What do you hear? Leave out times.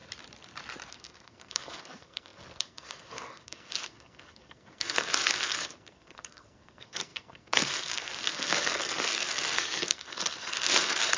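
Paper wrapper around a burrito crinkling in several bursts as it is handled and peeled back, with quieter stretches between.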